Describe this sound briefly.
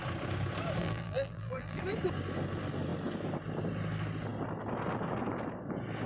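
A Mahindra Major jeep's 2.5-litre four-cylinder diesel engine pulling the jeep along a road, heard from inside the cabin with road and wind noise.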